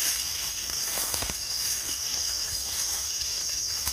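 Steady high-pitched insect drone, with a few faint snaps and rustles of footsteps through brush.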